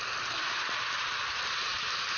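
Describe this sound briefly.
Raw chicken pieces sizzling in hot oil with sautéed garlic, ginger and onion in a wok: a steady frying hiss, with a few faint clicks of a metal ladle against the pan.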